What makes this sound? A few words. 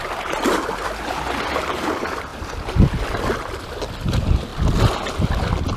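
wind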